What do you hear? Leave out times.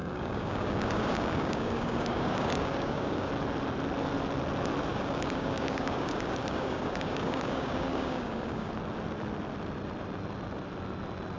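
Electric motor and propeller of a Precision Aerobatics Extra 260 radio-control aerobatic plane in flight, heard from a camera taped under the fuselage: a steady propeller drone that shifts in pitch with the throttle, under heavy wind rush on the microphone.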